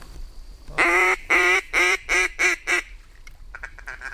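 Mallard-style quacking: a loud run of about six nasal quacks, each shorter and quicker than the last, then a fainter run of short quacks near the end.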